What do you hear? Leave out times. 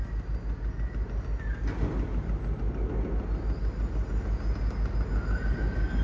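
Heavy cargo-handling machinery during container loading.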